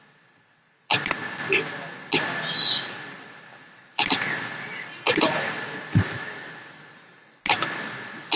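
Computer mouse buttons clicking: about a dozen sharp clicks at irregular intervals, several in quick pairs like double-clicks.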